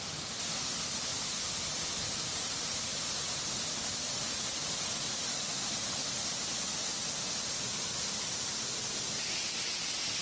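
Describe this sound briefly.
Waterfall rushing.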